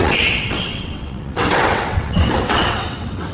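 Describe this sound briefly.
Squash rally.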